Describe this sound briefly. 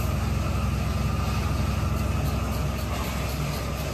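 Steady low machine hum with a constant noisy rush above it, like a motor running without a break.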